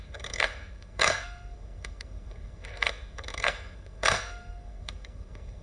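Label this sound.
camera shutter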